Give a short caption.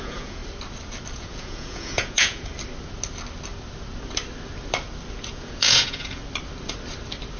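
Small metallic clicks and taps as a SIM eject tool is pushed into the pin hole of an iPhone 5S and the SIM tray pops out.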